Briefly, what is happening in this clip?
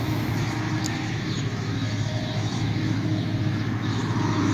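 Case IH combine and Massey Ferguson tractor engines running steadily: an even, low mechanical drone with a constant hum.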